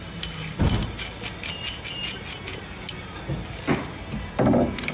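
Metal clinking and knocking from a brake caliper and a caliper piston compression tool being handled. It comes as a few irregular clinks, the loudest about half a second in and again near the end.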